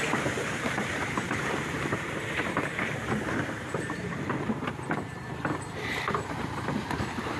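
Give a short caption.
Bull-driven Persian wheel lifting well water: a steady rush of spilling water with the wooden gearing knocking and clacking as it turns.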